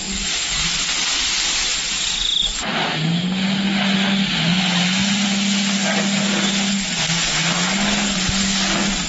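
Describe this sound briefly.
Leafy bamboo branches rustling and swishing as they are dragged over grass and piled onto a tarp shelter.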